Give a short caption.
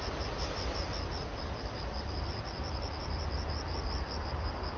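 Insects trilling in a steady train of rapid, high-pitched pulses over a continuous rushing background noise with a low rumble.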